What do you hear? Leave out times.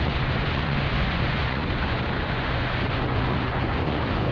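Kawasaki motorcycle with an Akrapovič exhaust running at a steady engine speed under way, with heavy wind rush on the microphone.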